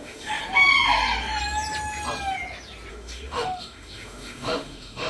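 A rooster crowing once, one long call of about two seconds, followed by a few short chirps and clucks from other birds.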